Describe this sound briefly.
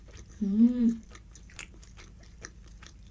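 Close-miked mouth sounds of a person biting into and chewing a steamed momo dumpling: soft wet clicks and smacks all through.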